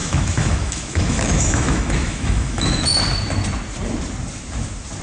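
Indoor football on a wooden gym floor: ball kicks and thuds of the ball and feet on the boards, with a short high squeak about three seconds in, in a large hall.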